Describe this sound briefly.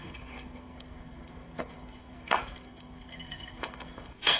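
Glass and small hard objects clinking on a bar counter: four sharp clinks.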